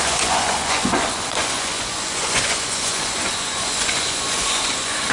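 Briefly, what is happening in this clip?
Steady hiss from a handheld camera's microphone, with a few sharp clicks and taps as it is carried through the house.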